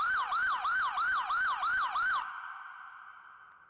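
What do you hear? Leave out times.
Police siren on a police-modified 2017 Can-Am Spyder being tested.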